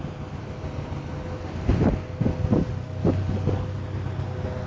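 Wind buffeting the microphone over a steady low hum, with a few short bumps about two to three and a half seconds in.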